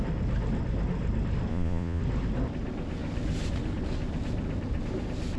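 A sailboat's inboard diesel engine idling with a steady low rumble, warming up alongside the dock before casting off.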